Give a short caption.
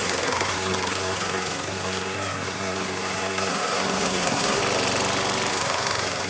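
Craftsman gas push mower's small engine running steadily while cutting long, thick grass, its loudness rising and falling a little as it is pushed about.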